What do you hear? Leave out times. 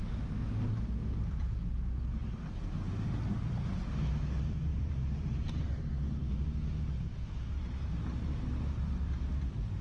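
Sport-fishing boat's engines running with a steady low drone, with wind buffeting the microphone and the wake rushing alongside.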